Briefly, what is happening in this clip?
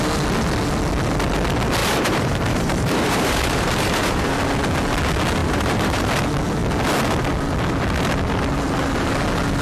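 Strong wind buffeting the microphone of a moving small motor vehicle.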